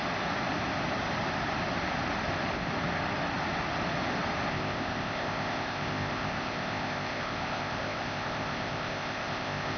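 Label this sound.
waterfall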